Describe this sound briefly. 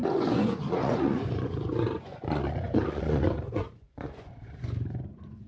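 Lions vocalising.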